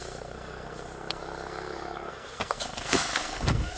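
A steady machine drone, its upper part dropping away a little over two seconds in, followed by several knocks and dull thumps of hay bales being handled, the heaviest thump about three and a half seconds in.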